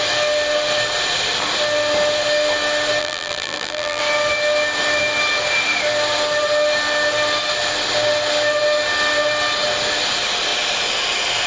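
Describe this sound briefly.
CNC router spindle carving wood: a steady high hiss of the cutter working through the panel.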